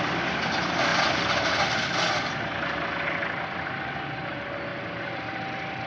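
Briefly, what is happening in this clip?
Diesel-hauled local passenger train pulling away along the track, its engine and running noise steady and slowly fading as it recedes.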